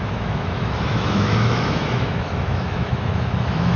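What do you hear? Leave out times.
Motorcade vehicles driving past slowly one after another.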